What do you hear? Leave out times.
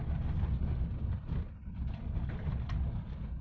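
Car cabin noise while driving on a rough unpaved gravel road: a steady low rumble of tyres and engine, with frequent small knocks and rattles as the car rides over stones.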